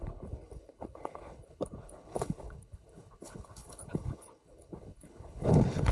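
Footsteps and rustling through dry brush, with a springer spaniel moving and panting close by; a loud sudden rush of rustling noise comes near the end.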